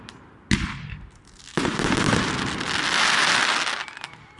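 Aerial fireworks going off: a sharp bang about a second in, three bangs in quick succession around two seconds in, then about a second and a half of dense crackling from the glittering white bursts, and another bang near the end.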